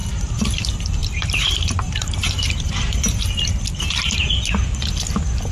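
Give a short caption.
Hand mixing yogurt into raw country chicken pieces in a steel plate: irregular wet squelches and small smacks.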